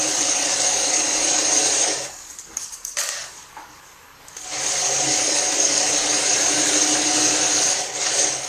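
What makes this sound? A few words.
sewing machine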